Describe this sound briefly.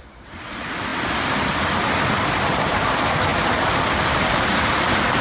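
Rainforest insects keeping up a steady high-pitched buzzing chorus.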